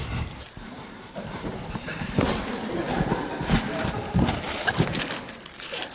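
Irregular knocks, clicks and rustles of a cardboard snack box being picked up and handled close to a handheld microphone.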